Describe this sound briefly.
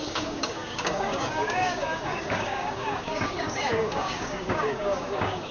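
Metal spatulas clicking and scraping on a flat iron griddle as fried potato balls are turned and scooped up.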